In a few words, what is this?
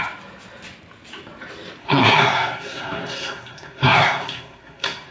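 human groan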